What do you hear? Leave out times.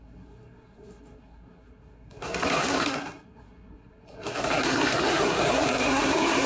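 Serger (overlock sewing machine) running in three bursts.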